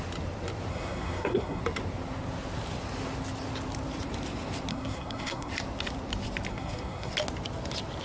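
A metal camp kettle set down on a wooden stump with a sharp knock, then scattered light clicks and clinks of the kettle and cups being handled.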